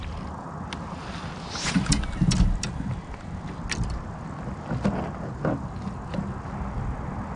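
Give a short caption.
Scattered clicks and knocks of gear being handled in a fishing kayak, over a steady low rumble.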